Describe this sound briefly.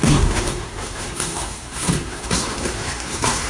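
Packaging being handled and opened by hand: irregular rustling and rubbing with scattered knocks and clicks.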